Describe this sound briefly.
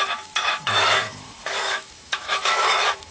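A metal utensil scraping back and forth across an electric hot plate's nonstick pan, spreading melting butter, which sizzles.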